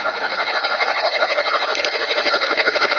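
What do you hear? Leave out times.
Gauge 1 model train, an MTH RailKing Erie Triplex locomotive with its freight cars, running along the garden track with a steady rattling and whirring of wheels and drive.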